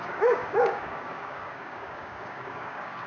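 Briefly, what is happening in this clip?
A dog barking.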